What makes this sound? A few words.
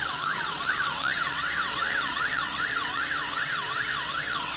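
siren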